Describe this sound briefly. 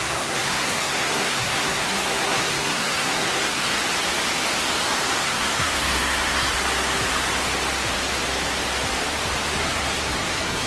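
Amicalola Falls' cascading water making a steady, even rush of falling water.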